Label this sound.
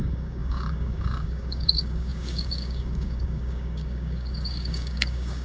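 bird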